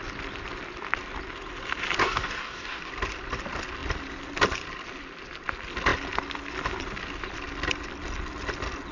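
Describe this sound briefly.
Techlife X7S electric scooter being ridden: steady rolling and running noise with a faint steady hum, and frequent small knocks and rattles as it goes over bumps.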